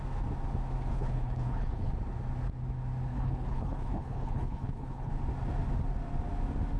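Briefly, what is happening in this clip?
MINI's engine running hard on a race track, heard from inside the cabin over heavy road and wind noise. The engine pitch steps up and down with the driving.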